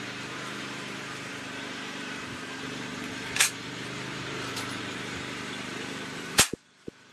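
A single .177 air rifle shot, a sharp crack about two-thirds of the way in, over a steady low hum. A lighter click comes a few seconds before the shot.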